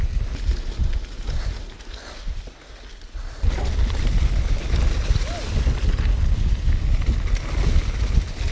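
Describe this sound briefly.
Wind rumbling on the camera's microphone over the rolling noise of mountain bike tyres on a dirt and leaf-covered singletrack during a fast descent.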